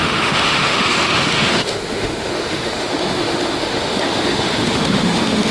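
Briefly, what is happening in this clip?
H0-scale model freight train of open wagons running on the layout track: a steady rushing rattle of small metal wheels, scattered with many fine clicks.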